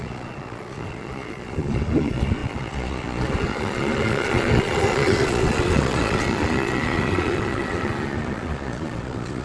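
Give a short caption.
Street traffic: cars and motor scooters passing one after another, each swelling up and fading away over an engine rumble.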